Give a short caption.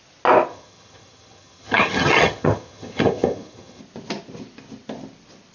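An aerosol can with a straw spraying onto a rusty hand drill chuck in a run of short hissing bursts.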